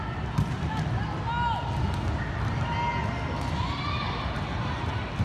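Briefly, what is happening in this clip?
Volleyball being struck back and forth on an indoor court, the hits heard as short thuds among the overlapping shouts and chatter of players and spectators in the hall.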